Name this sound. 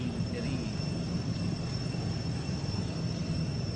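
ambient noise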